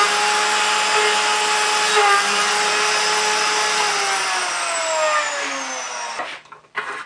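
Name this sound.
router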